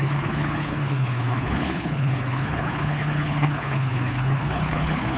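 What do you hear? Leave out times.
The engine of a large old Clark forklift running steadily under load as it carries a truck's rollback bed.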